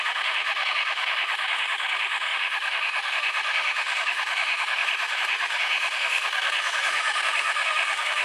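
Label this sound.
model train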